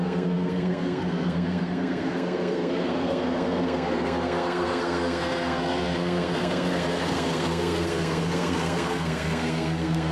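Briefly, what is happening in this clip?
Several speedway motorcycles running together, their 500 cc single-cylinder methanol engines making a steady, continuous drone that wavers a little in pitch.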